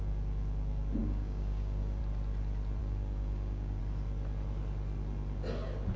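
Steady low electrical hum from the live microphone feed. A couple of faint, brief noises come about a second in and again near the end.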